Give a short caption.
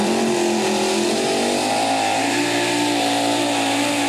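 Super modified pulling tractor's several supercharged engines at full throttle under load as it pulls the sled, loud throughout.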